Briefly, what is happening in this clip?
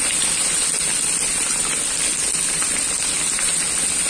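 Vermicelli-coated chicken cutlets deep-frying in hot oil: a steady sizzle with scattered crackling pops.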